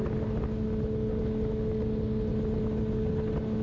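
Outboard motor of a small fishing boat running at a steady speed, a constant hum over low rumbling noise.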